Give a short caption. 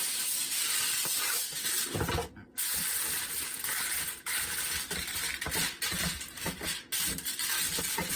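Aluminium foil (Reynolds Wrap) crinkling and rustling as it is handled, pulled off the roll and folded.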